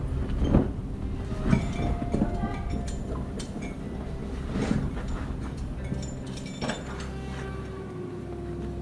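Metal caving hardware, carabiners and a rope device, clinking and knocking a number of times as rope and gear are handled, over the rustle and rumble of handling close to the camera.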